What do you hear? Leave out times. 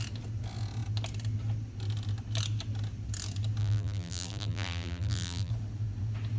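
Ratchet wrench clicking in repeated bursts as a socket turns the cap of the engine's top-mounted oil filter housing for an oil filter change. A steady low hum runs underneath.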